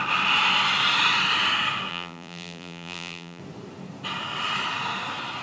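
Calligraphy pen scratching across paper in two long strokes, separated by a pause of about two seconds as the nib is lifted.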